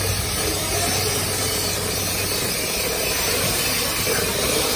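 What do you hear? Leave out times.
Handheld electrostatic powder-coating gun blowing a steady hiss of air and powder, over a low steady hum.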